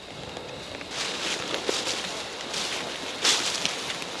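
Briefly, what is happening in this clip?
Footsteps through dry leaves and grass: an irregular run of crunches and rustling.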